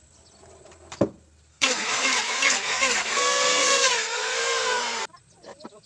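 Electric hand planer running and shaving an ulin (Borneo ironwood) slab, its motor whine dipping and recovering in pitch as the blade bites, for about three and a half seconds before it cuts off suddenly. A single knock comes about half a second before it starts.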